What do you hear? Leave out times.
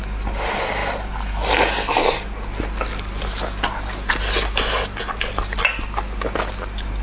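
Close-miked wet eating sounds: a soft vegetable roll dipped in spicy chili sauce being bitten, chewed and slurped, with lip smacks and small clicks and a few louder slurps. A steady low electrical hum runs underneath.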